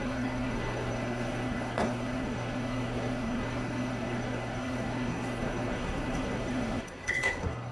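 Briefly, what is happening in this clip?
Built-in oven's fan humming steadily.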